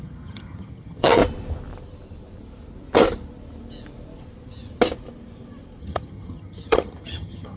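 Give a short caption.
Water sloshing and splashing as a large trevally head is rinsed by hand in a metal bowl.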